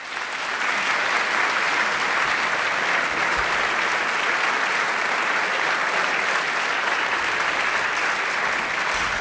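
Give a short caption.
Concert audience applauding.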